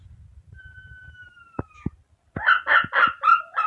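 Newborn baby monkey crying for its mother. First comes one long, thin, whistle-like cry that slides slightly downward, then a quick run of about six loud, shrill cries near the end, with a few sharp clicks among them.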